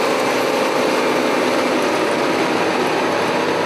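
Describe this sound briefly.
Farm tractor engines running steadily under load while pulling soil-working implements through a field.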